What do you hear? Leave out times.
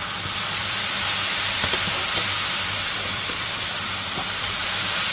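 Shredded carrots, bell peppers and onions sizzling in oil in a stainless steel frying pan, stirred with a plastic slotted spatula that scrapes and taps the pan a few times. A low steady hum runs underneath.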